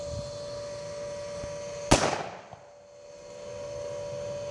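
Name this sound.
pistol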